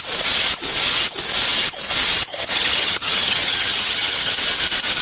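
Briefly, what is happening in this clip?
A table-saw blade cutting a half-lap joint in a pine 2x4 held upright in a clamped jig.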